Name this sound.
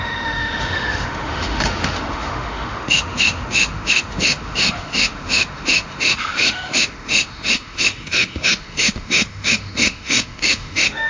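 knife scraping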